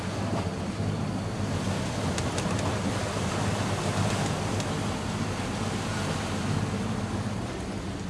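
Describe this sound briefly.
Steady rush of wind and sea water around a catamaran under way, with a low rumble underneath and wind buffeting the microphone.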